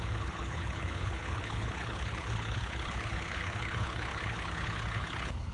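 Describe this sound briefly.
Large diesel truck and heavy-equipment engines idling in a string of short shots.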